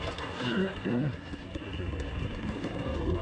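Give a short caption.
Off-road dirt bike engine on a slow, rocky trail ride, repeatedly revving up and dropping back as the throttle is worked over the obstacles.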